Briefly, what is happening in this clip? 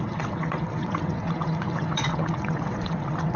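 A chicken and bottle gourd curry simmering in a pan, with small bubbling pops and crackles over a steady low hum.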